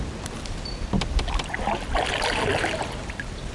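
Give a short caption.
Kayak paddling.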